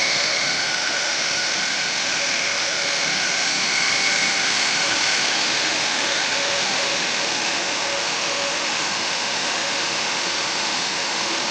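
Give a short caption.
Airbus A400M's four Europrop TP400-D6 turboprop engines running as the aircraft taxis, a loud, steady whine over the drone of its eight-bladed propellers.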